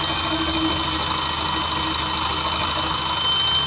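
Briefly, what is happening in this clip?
Electric jigsaw running steadily, a constant high motor whine over the blade's sawing noise, cutting curves in a wooden board.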